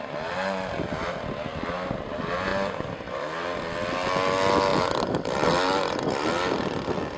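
Radio-controlled aerobatic model airplane's engine and propeller, its pitch rising and falling again and again as the throttle changes and the plane swoops past.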